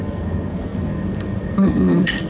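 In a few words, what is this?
fork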